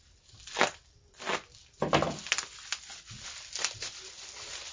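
Clear plastic packaging bag crinkling as it is pulled open by hand, in several sharp bursts, then softer rustling near the end.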